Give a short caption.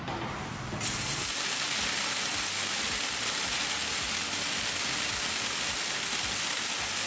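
Sovda Pearl Mini coffee color sorter running on roasted beans: a dense, steady hissing rush of beans streaming out of the chutes and pattering into plastic bins.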